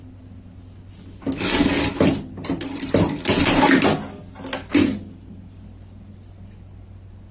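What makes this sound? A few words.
sewing machine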